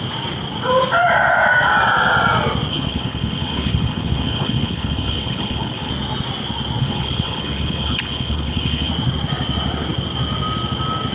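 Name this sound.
rooster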